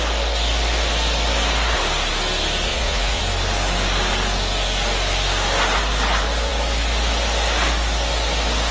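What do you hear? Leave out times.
Pressure washer wand spraying a steady hissing jet of water onto a car's windshield and roof, rinsing off caked dust.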